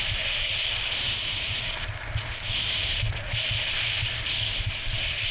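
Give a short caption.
Skis sliding and scraping over packed snow, a steady hiss that swells and eases with each turn, with wind buffeting the microphone in irregular low gusts.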